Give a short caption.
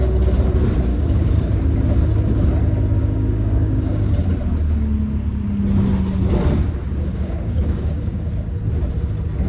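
Cabin noise of a single-deck bus on the move: a steady low engine and drivetrain rumble, with a pitched whine that rises and falls several times as the bus speeds up and slows.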